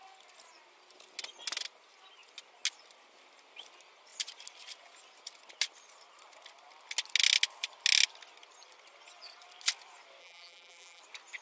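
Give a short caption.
Sheet of clear plastic greenhouse film crinkling and crackling as it is lifted and pulled, in scattered sharp crackles.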